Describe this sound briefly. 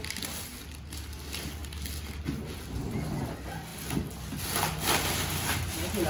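Black plastic bag rustling and crackling as it is handled and pulled off a large cardboard box, with a few sharp crinkles or knocks.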